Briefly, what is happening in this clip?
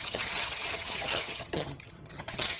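Packaging crinkling and rustling as it is handled, with a few small clicks and knocks.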